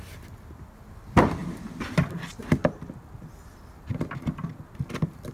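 Plastic toys being handled: an action figure being stood up beside a toy motorcycle, with a sharp knock about a second in, then scattered clicks and taps.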